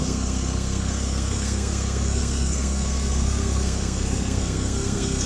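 Motor vehicle engine running steadily with road noise while travelling along a rough road.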